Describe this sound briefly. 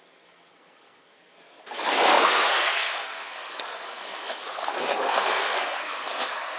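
Small waves washing onto a pebble shore.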